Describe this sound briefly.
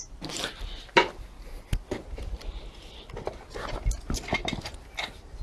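Footsteps and scuffing over rough ground, with scattered clicks and knocks and low thumps from the hand-held camera.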